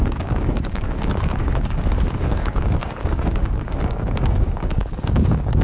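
Wind rumbling on the microphone of a camera mounted on a galloping horse, mixed with a dense, irregular clatter of hoofbeats on a dirt track.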